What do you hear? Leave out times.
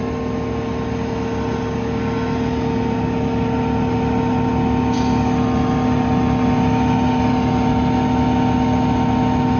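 Forage chopper running steadily while chopping oats.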